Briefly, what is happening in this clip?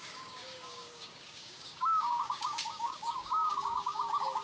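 Zebra dove (perkutut) singing.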